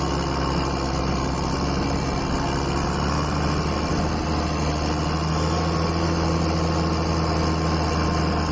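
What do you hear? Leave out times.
Fendt 916 tractor's six-cylinder diesel engine running steadily, heard close to its exhaust stack, with a faint whine that wavers gently in pitch.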